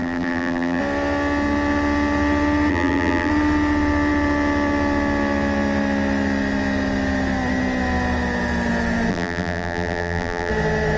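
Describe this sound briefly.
2015 BMW S1000RR's inline-four engine at high revs, heard onboard with wind rush.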